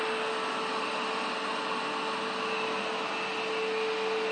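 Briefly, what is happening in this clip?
Vacuum cleaner running steadily, its motor hum holding one even pitch throughout.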